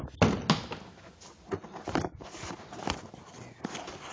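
Handling noise: irregular knocks and rustles of a phone and clothing being moved about, the loudest about half a second in.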